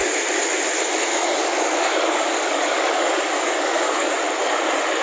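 Rushing floodwater of an overflowing stream: a steady hiss of fast-flowing water with no low rumble.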